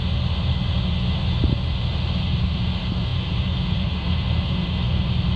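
Case IH 9240 combine running steadily while shelling corn, a continuous low rumble of its diesel engine and threshing machinery, with wind noise on the microphone.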